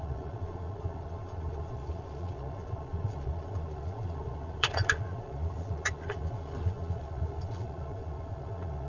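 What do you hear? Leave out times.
Steady low hum and rumble of a small motor running.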